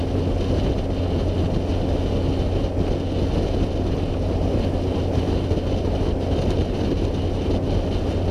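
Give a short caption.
Straight-piped small-cam Cummins inline-six diesel in a Kenworth W900A running steadily as the truck cruises down the road, a constant low exhaust drone.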